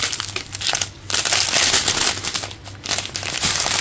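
Small plastic bags of diamond-painting resin drills crinkling as they are handled and turned over. The crinkling comes in three bouts with short pauses between.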